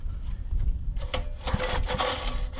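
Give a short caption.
Recoil starter pulled repeatedly, cranking the tiller's single-cylinder engine over without it starting, a rasping whir with a sharp stroke at each pull; a test spark plug is held against the head to check for spark.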